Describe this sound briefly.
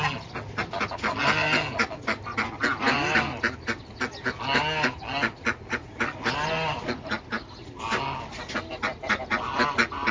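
A flock of domestic geese honking, many short calls in quick succession.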